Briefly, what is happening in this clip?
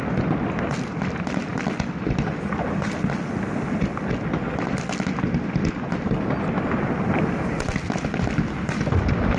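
Aerial fireworks display: shells bursting one after another in a dense, unbroken run of bangs and crackles.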